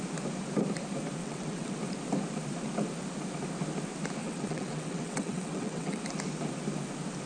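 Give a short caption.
Light rain falling on a pond: a steady hiss of rainfall with individual drops pattering and ticking at irregular moments.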